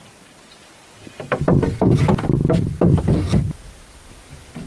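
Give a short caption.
Hand carpentry on wooden boards.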